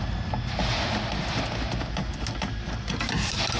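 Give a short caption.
Stiff hot-tub supply wire being worked into a spa pack's terminal block by hand.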